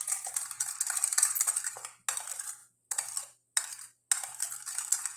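Metal spoon scraping and clinking against a small ceramic bowl while stirring a soy and oyster sauce mix. A run of about two seconds, then several short bursts with brief pauses between.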